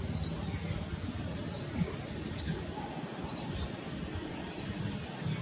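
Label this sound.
bird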